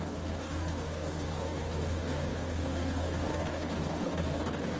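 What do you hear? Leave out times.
Bobcat skid-steer loader's engine running under load while its milling head attachment grinds a keyway groove into a concrete floor.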